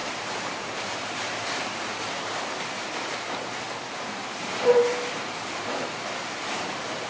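Steady background hiss, with one short pitched sound about four and a half seconds in.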